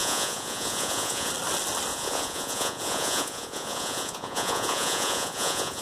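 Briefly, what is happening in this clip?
Clear plastic packaging crinkling and crackling steadily as it is handled and pulled open, with many small crackles throughout.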